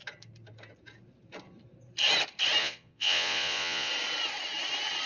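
Cordless power tool spinning the nut off the lower stud of a sway bar end link: two short bursts, then a steady run with a high motor whine from about three seconds in as the nut backs off.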